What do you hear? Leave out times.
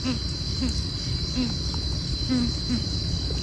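Coucal calling.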